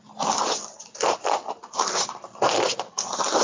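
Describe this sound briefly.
Rustling and crinkling of a stiff, gold-woven soft silk saree being lifted and spread out by hand, in irregular bursts.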